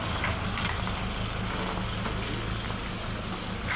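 Small flatbed truck's engine running steadily at low speed, with one sharp click about three and a half seconds in.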